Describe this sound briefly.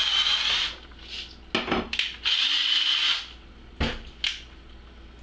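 DeWalt cordless drill spinning an ear of sweet corn on its bit while the kernels are cut off the cob.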